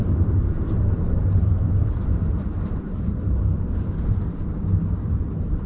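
OO gauge model train running along the layout track: a steady low rumble of the locomotive's motor and wheels on the rails, with faint light clicks.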